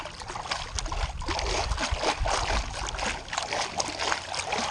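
Bare feet kicking and splashing in lake water to push a pool-noodle raft along: a continuous run of irregular splashes.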